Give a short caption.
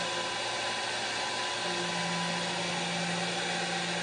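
CNC router spindle running and cutting into a black sheet.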